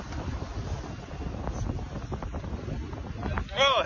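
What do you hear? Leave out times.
Wind buffeting the microphone over a low rumble of a boat under way on open water.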